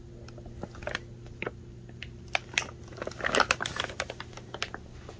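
Clear plastic bag wrapping around a cylinder head crinkling as it is handled, in scattered light crackles with a denser burst about three and a half seconds in.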